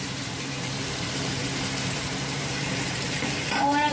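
Chopped tomatoes sizzling in hot oil and spice masala in a frying pan: a steady, even hiss with a faint low hum underneath.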